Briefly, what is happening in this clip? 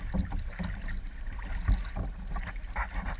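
Seawater slapping and knocking irregularly against a plastic kayak hull over a low rumble.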